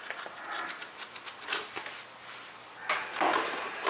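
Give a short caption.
Paper and thin card being handled: a folded manual and a sticker sheet drawn out of a small cardboard box. Soft rustling with a few short crackles or taps.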